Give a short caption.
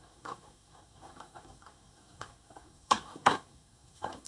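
Small metal hardware being worked by hand: clicks and light knocks as nuts and washers come off the bolts on an aluminium bar.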